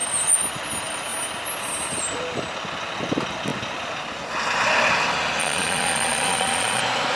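Traffic moving slowly through a snow-covered intersection: engines and tyres on the snowy road. About halfway through, a passing vehicle gets louder with a steady engine hum.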